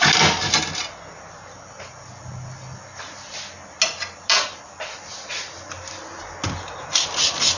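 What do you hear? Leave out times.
A kitchen sponge scrubbing the soapy glass of a toaster-oven door in quick back-and-forth strokes.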